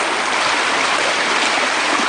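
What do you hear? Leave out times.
A creek's water rushing steadily, with a few faint clicks over it.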